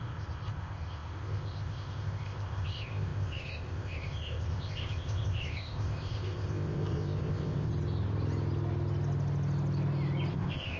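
Small birds chirping in quick, repeated short calls, in one spell from about three and a half to six and a half seconds in and another near the end, over a steady low rumble.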